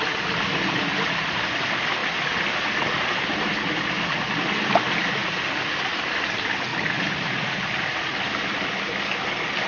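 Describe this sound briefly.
Steady running water in a koi pond, a continuous trickling stream.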